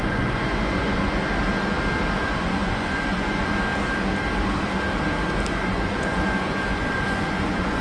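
Steady low drone of a metro system's background hum, with a faint high steady whine over it.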